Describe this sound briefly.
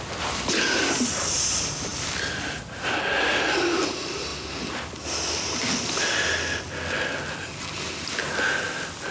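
A man sobbing without words: ragged, gasping breaths and sniffs.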